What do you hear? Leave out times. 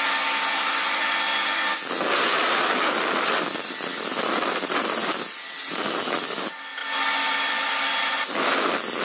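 Steel knife blade being ground on a motor-driven abrasive grinding wheel: the machine hums steadily while the blade rasps against the spinning wheel in strokes.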